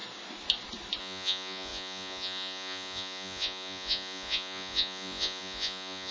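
Steady light ticking, a little over two ticks a second, over a low hiss. Near the end come a few louder short noises.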